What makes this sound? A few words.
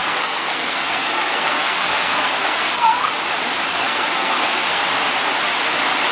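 flowing water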